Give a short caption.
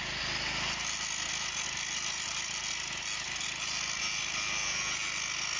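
Handheld electric angle grinder with an abrasive disc grinding a steel rail, a loud steady whine over the grinding noise.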